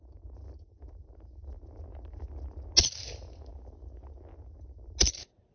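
Two shots from an AR-15 pistol in 5.56×45mm, a little over two seconds apart, the first coming about two and a half seconds in and trailing a short echo.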